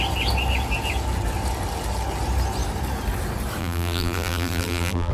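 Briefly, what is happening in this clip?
Birds chirping and calling in the trees.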